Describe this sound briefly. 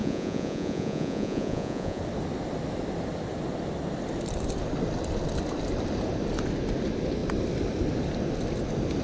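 Steady loud rush of river water and wind on the microphone.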